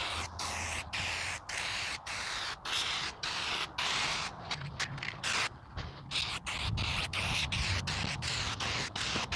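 Rust-Oleum Turbo Can aerosol clear coat hissing in spray passes, cut off briefly many times between strokes.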